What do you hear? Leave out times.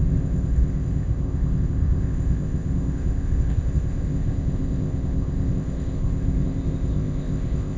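Car interior noise while driving in slow traffic: a steady low rumble of engine and tyres heard from inside the cabin.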